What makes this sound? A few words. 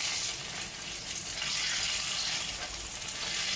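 frying food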